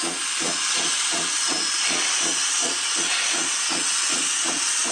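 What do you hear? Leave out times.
Shay geared steam locomotive working: a steady loud hiss of escaping steam, with rapid exhaust chuffs from the stack.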